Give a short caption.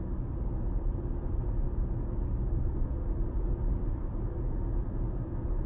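Road and engine noise of a moving car, heard from inside the cabin through a dashcam microphone.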